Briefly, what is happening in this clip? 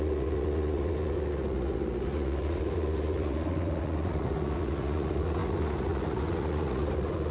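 Ursus tractor's diesel engine running steadily at working revs, heard from inside its cab.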